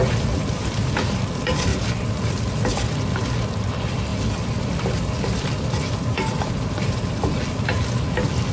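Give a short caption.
Mushrooms and onion frying in a pan with a steady sizzle, stirred with a utensil that clicks against the pan now and then.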